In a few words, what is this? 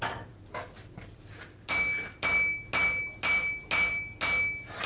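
hammer on anvil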